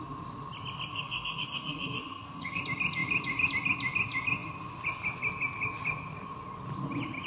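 Cicadas calling: several rapid pulsing calls, each lasting one to two seconds, over a steady faint drone.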